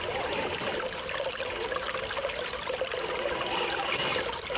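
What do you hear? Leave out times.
Shallow rocky stream trickling steadily while an Axial SCX10 II RC crawler drives through the water, with a handful of short sharp knocks as its tyres and chassis strike the stones.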